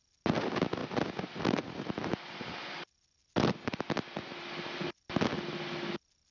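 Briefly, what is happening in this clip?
Aircraft VHF radio carrying four bursts of crackling static. Each burst cuts in and out abruptly as the squelch opens and closes, with near silence between.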